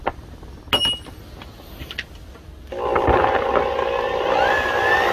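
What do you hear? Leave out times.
A few sharp metallic knocks as steel bearing outer races are handled on a shelf.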